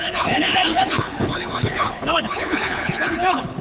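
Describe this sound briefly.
Several people shouting and calling out at once during a football match, voices overlapping.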